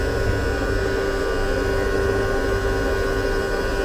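Kid Odyssey Turbo Bubbles Whale Voyager bubble machine running at normal speed: a steady electric hum and whine from its small fan and wand motor.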